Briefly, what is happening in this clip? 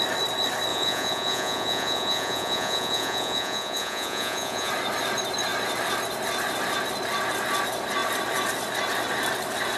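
Metal lathe cutting a circular groove into a spinning square metal plate to cut out a disc.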